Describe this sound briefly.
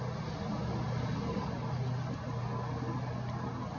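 Steady low engine rumble with a constant deep hum, holding level without clearly rising or falling.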